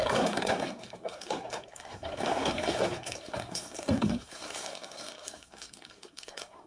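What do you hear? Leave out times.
Hard plastic parts of a Beyblade stadium clicking and knocking irregularly as they are handled and snapped together, a few clicks much louder than the rest, with plastic packaging crinkling.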